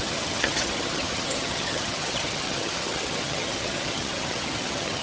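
Steady outdoor background noise, a soft rustling hiss, with a few short faint high chirps in the first couple of seconds.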